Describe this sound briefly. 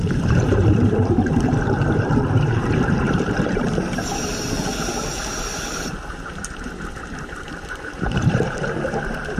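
Scuba diver breathing through a regulator underwater.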